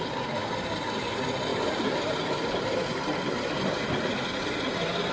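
Steady hubbub of a crowded hall: many voices blending together, with no single word standing out, at an even level throughout.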